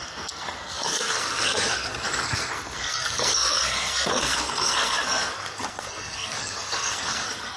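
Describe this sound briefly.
Radio-controlled model rally car driving on a dirt track: its motor whines, rising and falling in pitch with the throttle, over a gritty scrabble of tyres on the surface. There are a few sharp knocks.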